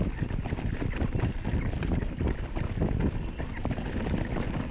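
Mountain bike rattling and knocking over a rocky dirt trail at speed, tyres crunching on stones with rapid irregular clatter, over a steady low rumble of wind on the microphone.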